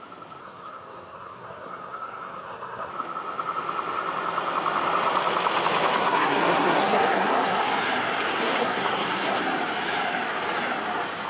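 DB class 111 electric locomotive hauling double-deck passenger coaches approaches and passes at speed. A thin whine grows into a loud rush of wheels on rail, peaking about halfway through with a quick rhythmic clatter, then goes on steadily as the coaches roll by.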